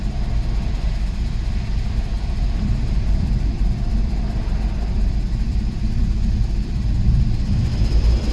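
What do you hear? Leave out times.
Volkswagen 1.4 TSI twin-charged four-cylinder petrol engine idling with a steady clattering rattle from the failing water pump and supercharger clutch assembly.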